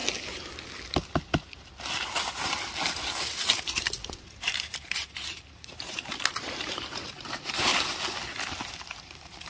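Dry fallen leaves rustling and crackling as a hand works through the leaf litter and pulls a porcini from the soil, with a few sharp snaps about a second in and again near the end.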